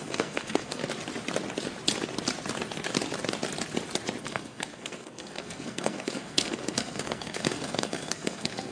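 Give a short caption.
Crowd of people running.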